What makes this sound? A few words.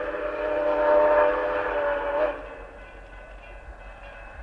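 steam whistle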